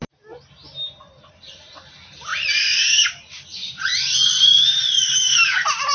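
A young child shrieking in two long, high-pitched squeals. The first comes about two and a half seconds in. The second, about four seconds in, is longer and louder, rising and then falling in pitch.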